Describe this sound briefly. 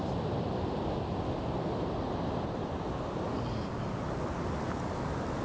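River water rushing loudly and steadily over rocks close to the microphone, a dense even roar with no break.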